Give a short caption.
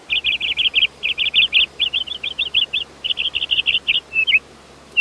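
Small birds chirping in quick runs of high notes.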